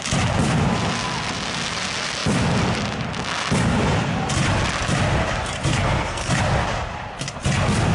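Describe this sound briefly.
Aerial fireworks shells bursting in quick succession.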